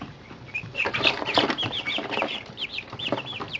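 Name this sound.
chicks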